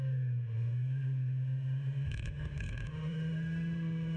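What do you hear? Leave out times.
Junior X30 kart's 125cc two-stroke single-cylinder engine at race pace, heard onboard. Its note climbs steadily as it revs out along the straights and falls away through the corners.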